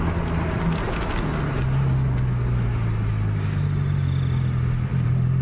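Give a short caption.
Car engine and road noise heard from inside the cabin while following a bus. The engine hum rises slowly in pitch as the car accelerates.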